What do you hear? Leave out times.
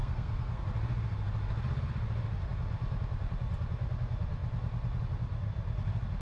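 A motorcycle on the move: steady engine drone with wind rush on the microphone.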